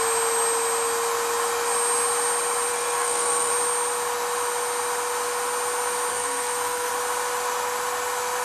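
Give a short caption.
Dremel rotary tool running with no bit load at a steady high whine, powered through a small inverter.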